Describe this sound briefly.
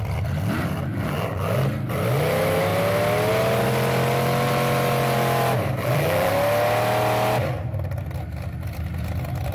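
Off-road truck engines revving hard under load during a strap recovery from a mud hole.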